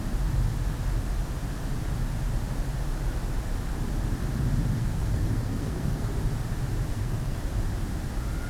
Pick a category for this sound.
Soundscapes > Nature